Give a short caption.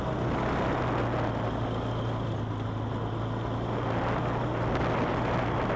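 Quad bike engine running steadily as it drives over a dirt track.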